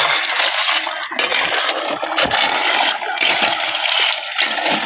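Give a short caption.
A metal spatula stirs small snails in their shells through simmering curry in an iron kadai, shells clinking and clattering against each other and the pan over a steady hiss of the simmering gravy.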